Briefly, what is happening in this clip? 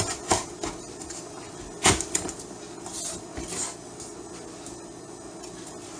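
Kitchen knife splitting peeled sugarcane into sticks on a wooden cutting board: a few sharp knocks of the blade through the cane onto the board.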